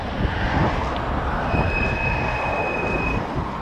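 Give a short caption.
Wind rushing over the microphone and road rumble from an Eahora XC100 e-bike riding along the road while slowing down.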